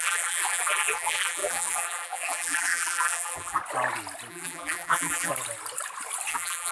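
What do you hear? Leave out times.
Steady drone of the small motor pump draining the stream pool, with faint splashing in the mud.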